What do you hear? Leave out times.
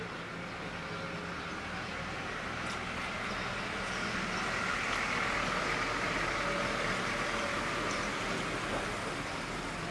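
A road vehicle passing.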